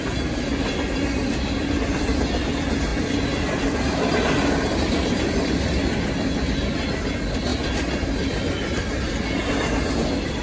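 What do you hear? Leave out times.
Freight train cars rolling past a grade crossing: steel wheels clicking over the rail joints over a continuous rumble.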